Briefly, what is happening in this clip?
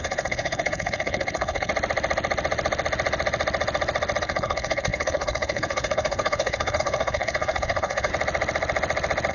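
Ernst Plank Viaduct toy steam engine running on compressed air, its small engine chuffing in a fast, steady patter as the flywheel spins. This is its first air test after restoration.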